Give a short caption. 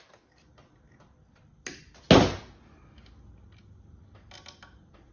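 Pliers and steel guitar-string wire being handled on a stainless steel table while a wire soap-loaf cutter is strung.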